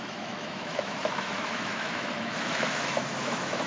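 Road traffic passing close: a car and a pickup truck drive over the grade crossing, their engine and tyre noise swelling about halfway through.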